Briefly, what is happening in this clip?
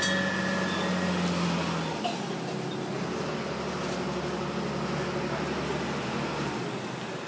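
Engine and road noise of an open-sided, trolley-style tram driving along a street, heard from inside its cabin.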